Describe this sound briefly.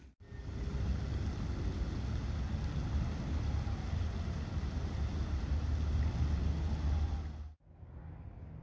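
Public fountain's water jet splashing into its stone basin: a loud, steady rushing noise.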